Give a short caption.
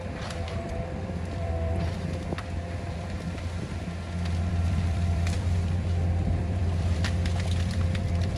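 A skid-steer loader's engine running steadily under load while its bucket scoops and crushes dry palm fronds and branches, with scattered cracking and snapping of wood.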